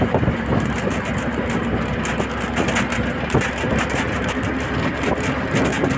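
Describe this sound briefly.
Bus running at speed, heard from inside by an open window: a steady engine hum under road and wind noise, with frequent rattles and knocks from the body.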